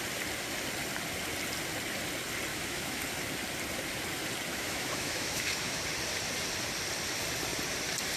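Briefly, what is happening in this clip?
Shallow stream running over rocks, a steady rushing.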